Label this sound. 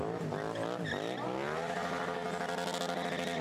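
motorcycle engine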